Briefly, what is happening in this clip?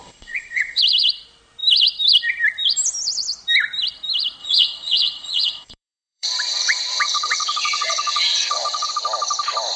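Hens clucking in short repeated notes.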